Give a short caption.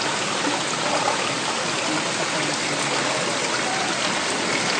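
Floodwater rushing and splashing steadily as it is churned through on a flooded street.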